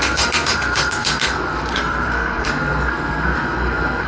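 Tarot deck being shuffled by hand, a quick run of card-on-card clicks that stops about one and a half seconds in, followed by one more click later as a card is pulled.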